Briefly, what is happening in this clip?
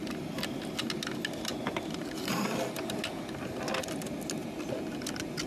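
Small scattered plastic clicks and light rattles of LEGO train parts being handled and fitted together.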